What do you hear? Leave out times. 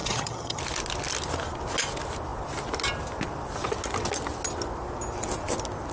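Scattered metallic clinks and knocks of parts and tools being handled during work on an outboard motor's water pump housing.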